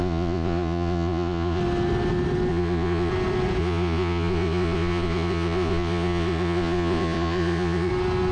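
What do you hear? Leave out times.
2007 Suzuki GSX-R600's inline-four engine running at high revs while riding.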